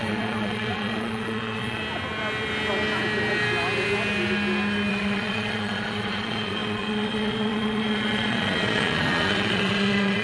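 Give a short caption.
Graupner Heli-Max 60 radio-controlled model helicopter in flight, its two-stroke glow engine and rotor running steadily.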